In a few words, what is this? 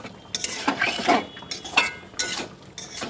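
spatula stirring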